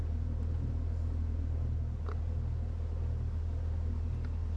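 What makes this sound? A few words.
boat motor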